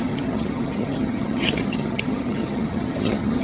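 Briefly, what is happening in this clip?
A bite into a crisp Pixie Crunch apple.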